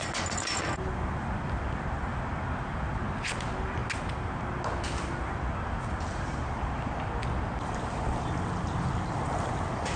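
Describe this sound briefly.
A disc golf basket's metal chains and tray jingling and clanking as discs hit and drop in. There are two bursts of ringing metal.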